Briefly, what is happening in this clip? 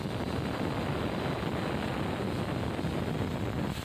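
Steady loud hiss of air escaping from a railway coach's air-brake pipes.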